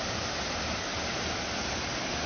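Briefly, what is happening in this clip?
Waterfall.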